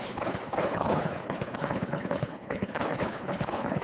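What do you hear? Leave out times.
200-shot firework barrage cake firing.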